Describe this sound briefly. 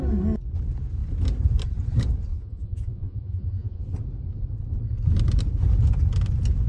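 A car driving, with a steady low road rumble and frequent short rattles and knocks throughout.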